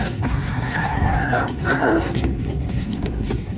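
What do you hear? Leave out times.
Young puppies whimpering and squealing in high, wavering cries, one after another, with scratchy shuffling of paws and bodies on the bedding.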